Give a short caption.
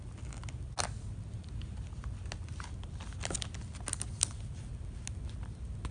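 Clear plastic packaging of chopstick packs crinkling and rustling as they are handled.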